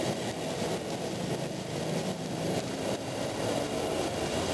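Steady roar of a stove's gas burner under a large pot of boiling water, with a faint low hum beneath it.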